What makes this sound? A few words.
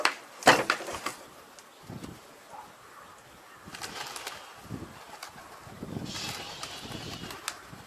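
bird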